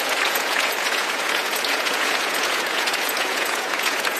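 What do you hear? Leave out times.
Spectators applauding steadily, the dense clapping of many hands.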